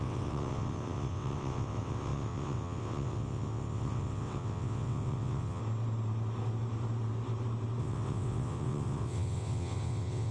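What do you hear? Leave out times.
Homemade turbojet engine burning TS-1 kerosene, running loud and steady on a test stand.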